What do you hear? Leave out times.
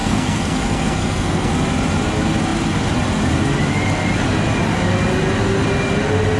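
John Deere 9520RX tractor running steadily while towing a loaded grain cart, with a heavy rumble of engine and running gear.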